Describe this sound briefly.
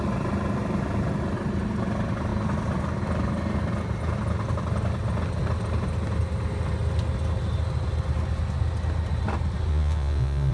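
Cessna 182's piston engine and propeller running steadily at low ground power, heard from inside the cabin as a low drone.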